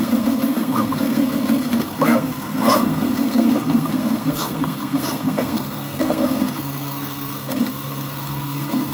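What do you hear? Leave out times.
Prusa MK3S 3D printer running a print: its stepper motors whir and whine in shifting tones as the print head and bed move. A few sharp clicks sound now and then.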